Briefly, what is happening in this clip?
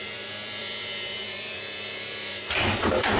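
A sink vanity's cabinet door banging against its frame over and over: a few bangs.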